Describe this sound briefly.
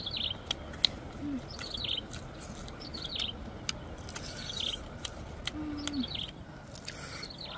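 A small bird chirping.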